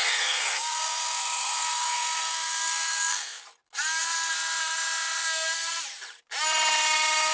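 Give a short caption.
Table saw motor running with a steady whine while it cuts a wooden board.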